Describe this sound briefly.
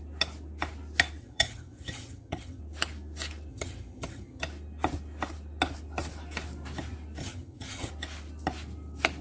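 A spoon stirring buttered cookie crumbs in a bowl.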